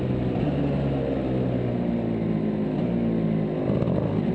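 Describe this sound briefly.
Shifter kart engine running on track, its pitch rising and falling as it revs up and down.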